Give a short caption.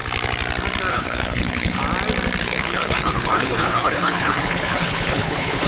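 UH-1J helicopter flying by.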